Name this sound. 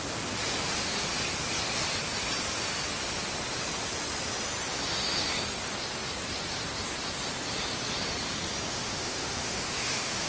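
cleaning nozzle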